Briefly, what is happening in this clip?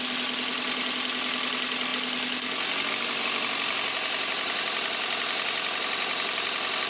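Toyota 1ZZ-FE 1.8-litre four-cylinder engine idling with a knock from worn connecting rod bearings.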